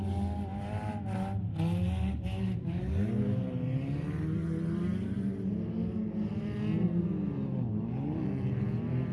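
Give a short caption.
Several beaten-up wreck-race cars being driven hard on a muddy dirt track. Their engines rev up and down again and again, overlapping one another.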